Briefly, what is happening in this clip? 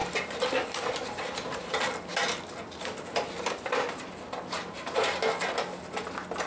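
Hands handling the folding titanium wood stove and its strap.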